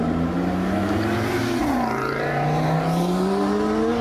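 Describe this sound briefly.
Supercar engines revving and accelerating hard in a string of short clips, the exhaust note rising and falling in pitch over and over.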